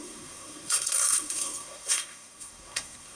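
Handling clicks and crinkles of a thin clear plastic bottle: a sharp click at the start, a short crackly cluster just after half a second in, then single ticks near the end.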